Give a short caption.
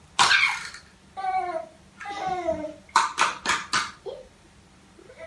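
Young children vocalising: babbling, squeals and laughter.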